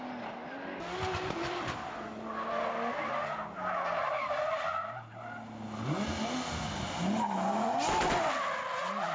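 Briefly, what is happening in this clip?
Drift car sliding through a hairpin, its tyres squealing as the engine revs swing up and down again and again.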